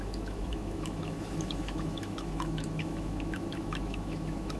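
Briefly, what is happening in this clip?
Soy sauce being poured from a bottle into a freezer bag.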